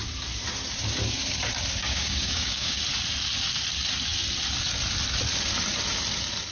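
Buttered puff-pastry parcels of grouper sizzling in a metal muffin tin as they bake in a toaster oven: a faint steady hiss with a few scattered crackles.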